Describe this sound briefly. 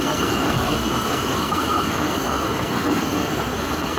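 Steady rumble and rattle of a 15-inch-gauge miniature railway train's carriage running along the track, heard from on board.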